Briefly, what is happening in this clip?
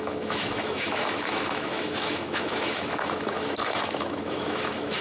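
Handling noise as a fishing net's coiled lanyard and clip are fastened to a fishing vest: scattered clicks and rustles.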